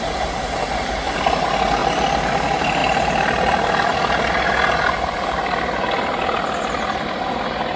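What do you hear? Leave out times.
Class 37 diesel locomotive's English Electric V12 engine working hard in the distance: a steady low rumble as the train draws away.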